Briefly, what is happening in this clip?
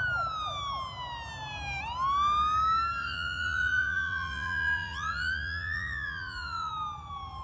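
Police sirens from a motorcycle-escorted motorcade: several wailing sirens rising and falling out of step with one another.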